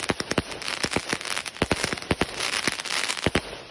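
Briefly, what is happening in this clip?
A "What The? 100" consumer firework cake, a 100-shot barrage, fires shot after shot in quick succession, each launch and star burst a sharp bang.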